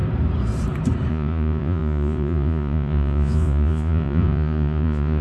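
Steady low background rumble with a few faint, brief scratchy ticks about half a second in and again about three seconds in.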